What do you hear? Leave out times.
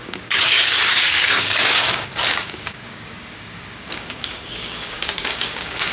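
Newspaper wrapping being pulled off and crumpled by hand.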